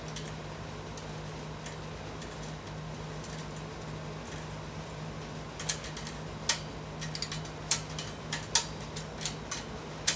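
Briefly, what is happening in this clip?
Irregular metal clicks and clinks of a wrench, nuts and washers on a caster's mounting bolts and the steel tray of a tool cart, as the caster is refitted with lock washers.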